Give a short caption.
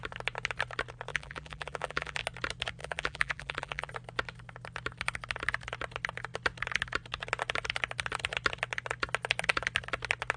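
Fast, continuous typing on a TY87 (PCL87) tenkeyless mechanical keyboard with lubed, filmed Gateron Pro Milky Yellow linear switches in an aluminium plate.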